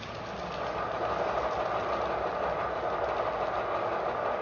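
H0 scale model train running on the layout's track: a steady rolling rumble and whir of wheels on rails, growing over the first second and then holding even.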